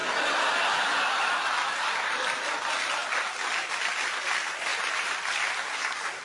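Audience laughing and applauding. It swells quickly at the start and eases off near the end.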